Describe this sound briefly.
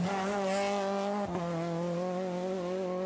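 Rally cars' engines at full throttle in a run of edited passes. Each engine revs up and drops back again and again through gear changes.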